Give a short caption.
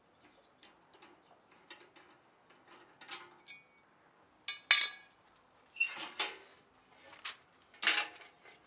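Homemade folding sheet-steel barbecue grill being opened up: light metal ticks.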